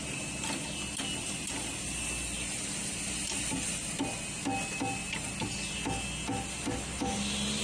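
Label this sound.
hand tool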